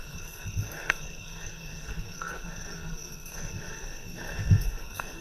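Crickets chirping steadily in the night, with irregular low thumps and rumbling from a handheld microphone being moved about.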